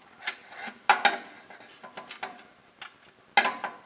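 Metal transmission oil pan, its bolts already pushed through the new gasket, knocking and scraping against the transmission case as it is pushed up and shifted to line up the bolt holes. There are a few sharp metallic clicks and clanks, the loudest about a second in and again near the end.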